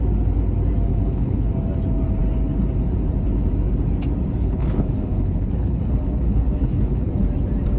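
Airbus A321 cabin noise heard from a window seat over the engine while the airliner rolls on the ground after landing: a steady, loud, deep rumble of engines and wheels, with a faint engine whine slowly falling in pitch. A couple of faint clicks come about three and a half and four and a half seconds in.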